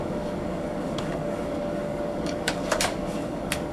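Steam cleaner extension tubes being pushed together and locked into position, giving a few short sharp clicks, the loudest a quick double about three seconds in, over a steady hum.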